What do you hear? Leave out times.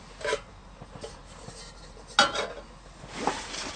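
Metal camping kettle clinking and knocking as it is handled and set on a small butane canister stove.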